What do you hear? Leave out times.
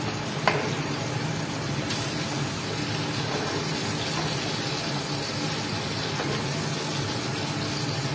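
Sambar rice bubbling and simmering in an aluminium pot, a steady liquid burble, with a few sharp clinks of a metal ladle against the pot.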